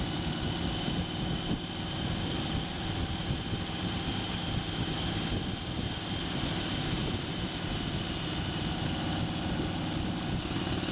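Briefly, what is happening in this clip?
A vehicle's engine running at a steady cruise, mixed with wind and road noise, with faint tones that drift slowly in pitch.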